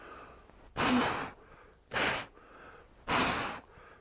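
A man breathing out hard three times, about a second apart, with each rep of a dumbbell incline press.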